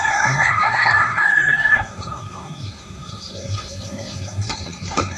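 A rooster crowing once, a long drawn-out call that ends about one and a half seconds in. A few faint clicks follow near the end.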